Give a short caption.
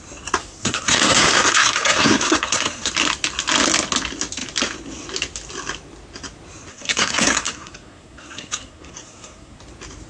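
Hand-cooked crisps crunching as they are bitten and chewed, mixed with crinkling of the crisp packet, in irregular bursts.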